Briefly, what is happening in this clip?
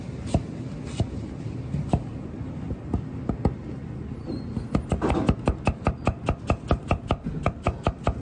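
Chinese cleaver cutting an onion on a plastic cutting board.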